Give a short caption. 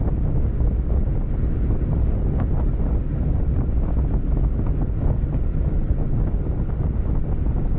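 Steady low rumble of road and wind noise inside a moving car, with wind buffeting the microphone.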